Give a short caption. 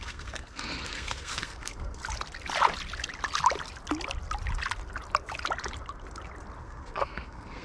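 Small irregular splashes and trickling as hands move a trout about in a landing net held in the river, over the faint steady wash of the current.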